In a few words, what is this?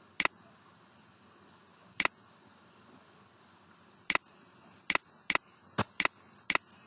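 computer mouse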